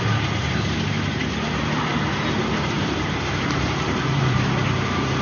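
A steady low engine-like hum, slightly wavering in pitch, over a background hiss.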